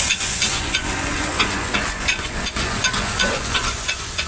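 Metal spatula scraping and clinking irregularly against a large metal wok as fried rice is stir-fried, over a soft sizzle.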